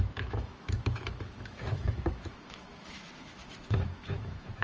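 Hands mixing seasoning into raw fish fillets in a dish: scattered light clicks and taps, with dull low thumps of handling, the loudest near the end.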